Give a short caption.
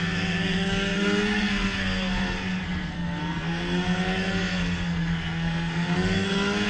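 Arctic Cat snowmobile engine running under way.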